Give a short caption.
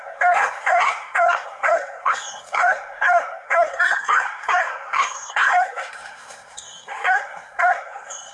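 Hounds barking treed, reared up against the trunk.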